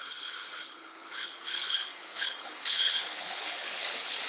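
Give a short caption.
Tramlink CR4000 tram approaching round a curve and passing close.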